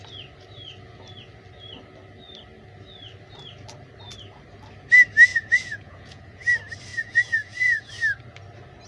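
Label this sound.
parakeet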